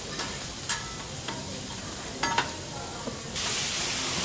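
Food sizzling on a teppanyaki griddle, with a few sharp clinks of a metal spatula on the hot plate. The sizzle grows suddenly louder about three and a half seconds in.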